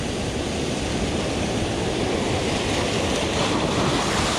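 Ocean surf breaking and washing over a rocky shore, with wind buffeting the microphone. A wave washes in louder about three and a half seconds in.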